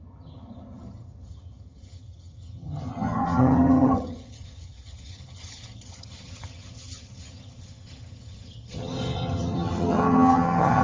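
Cattle mooing twice: a call of about a second about three seconds in, then a longer call of about two seconds near the end, each rising and then falling in pitch. A steady low hum runs underneath.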